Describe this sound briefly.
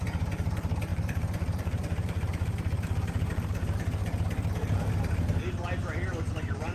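1922 Mack Model AB truck's four-cylinder gasoline engine idling steadily with an even, rapid firing pulse.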